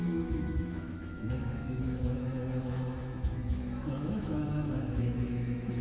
Karaoke, Traffic Sound, Small village
Sony PCM D50+ Soundman OKM II